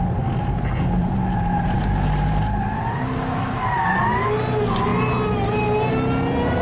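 Ford Shelby GT500's V8 heard from inside the cabin, running at a steady note, dipping and swinging in pitch about three and a half seconds in, then climbing steadily as the car accelerates along the track.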